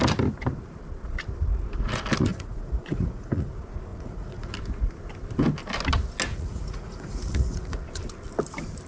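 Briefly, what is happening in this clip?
Irregular knocks and rattles of gear being handled aboard a fishing kayak.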